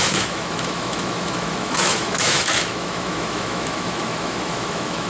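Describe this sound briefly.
Slot machine's metal belly door being shut and latched, about ten sharp clacks in small clusters, over a steady electrical hum from the machine. The door is being worked to test the door sensor behind a 'door open' fault.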